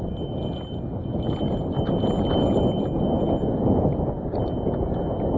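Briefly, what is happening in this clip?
Old hardtail cross-country mountain bike rolling fast down a rough dirt track: skinny tyres crunching over gravel and the bike clattering and rattling over bumps in a continuous rumble.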